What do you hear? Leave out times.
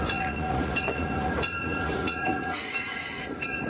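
A passenger train passing.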